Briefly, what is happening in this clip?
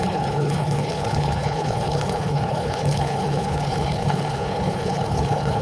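Gas-shielded (dual shield) flux-cored wire welding arc, run at about 26.5 volts and 480 wire feed speed, crackling steadily through one continuous pass.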